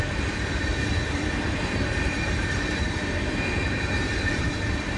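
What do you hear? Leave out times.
Freight cars of a long CSX mixed freight train (tank cars, boxcars and covered hoppers) rolling past close by: a loud, steady rumble of steel wheels on rail.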